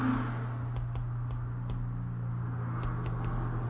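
A steady low hum with a few faint light taps of a stylus on a tablet screen while handwriting is written.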